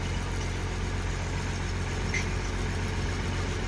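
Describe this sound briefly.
Diesel engine of a Demag HC 130 mobile crane running steadily with a constant low drone while the crane holds and slews a steel girder.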